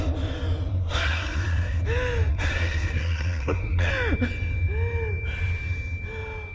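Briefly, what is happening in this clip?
A man's ragged, panicked gasping breaths over a steady low droning hum, with a few eerie arched tones and a thin held high tone.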